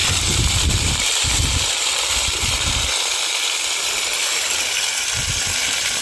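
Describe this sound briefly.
Fish frying in oil on a flat pan over an open wood fire, a steady sizzling hiss.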